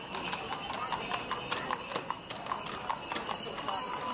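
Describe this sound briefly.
Hooves of a horse pulling a carriage, clip-clopping in a quick, uneven run of sharp knocks, with voices in the background.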